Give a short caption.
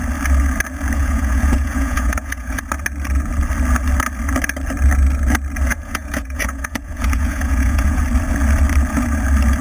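Wind buffeting and rattling picked up by an action camera mounted on a mountain bike riding a bumpy grassy dirt track.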